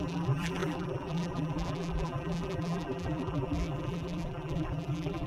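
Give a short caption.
A steady low engine hum runs throughout.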